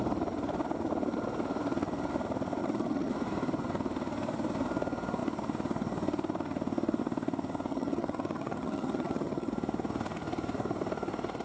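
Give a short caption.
Erickson S-64 Air Crane heavy-lift helicopter running steadily and loudly. Its rotor and turbine engines make a dense noise, with a thin steady high whine on top.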